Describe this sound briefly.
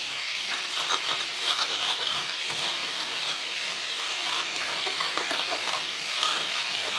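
A wooden pestle grinding peanuts and chillies on a clay mortar (cobek) for peanut sambal.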